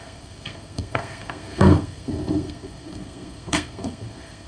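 K'nex plastic pieces clicking as they are snapped together and knocking against the wooden tabletop. The sharpest snaps come about two seconds in and again nearly four seconds in, with softer ticks between.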